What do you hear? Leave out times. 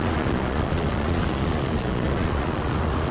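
Ocean surf washing against a rocky shore: a steady rush of waves.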